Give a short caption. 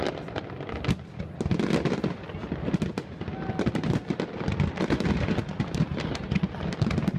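Aerial fireworks shells bursting in rapid, near-continuous succession: a dense, loud barrage of bangs with hardly a pause.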